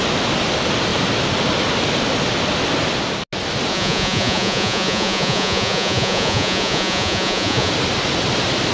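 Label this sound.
waterfall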